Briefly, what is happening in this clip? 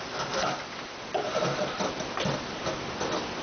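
Spyderco Tenacious folding knife with an 8Cr13MoV blade shaving thick curls off a block of wood by hand.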